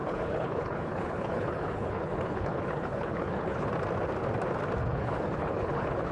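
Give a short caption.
Waterfall cascading over rocks into a pool: a steady rushing of falling water. A few brief low rumbles rise out of it.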